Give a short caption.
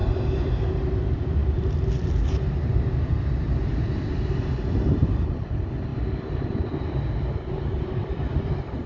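Airbus A380's four jet engines running steadily at low thrust as the airliner taxis past.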